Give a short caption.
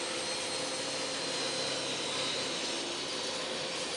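Bosch table saw cutting through a beech glued-laminated panel on a crosscut sled: the blade runs at speed with a steady whine while the cut goes on.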